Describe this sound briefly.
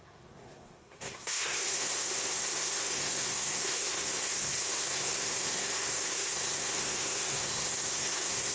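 Pressure washer jet spraying: a loud, steady hiss with a steady hum from the pump underneath.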